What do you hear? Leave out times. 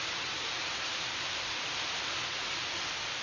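Steady rushing hiss of water churned up in a ferry's wake, with no change in level.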